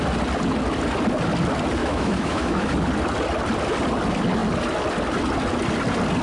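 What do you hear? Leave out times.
Small fast-running mountain stream rushing over rocks, a steady, even flow.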